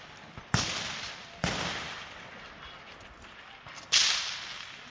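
Three shots from a precision rifle fitted with a muzzle brake: two about a second apart, then a third about two and a half seconds later. Each report rings off across the range for about a second.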